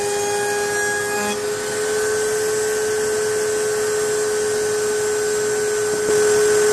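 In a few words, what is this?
router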